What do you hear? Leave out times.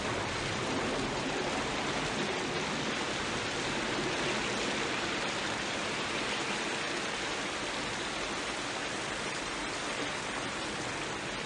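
Heavy rain pouring steadily on a car, a continuous even hiss that does not change.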